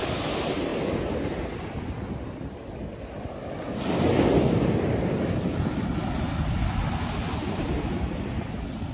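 Small waves breaking at the shoreline and washing up the sand, with two surges, the stronger one about halfway through. Wind rumbles on the microphone underneath.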